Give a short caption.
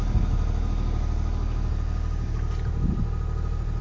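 An engine idling steadily, with irregular knocks and scrapes over it.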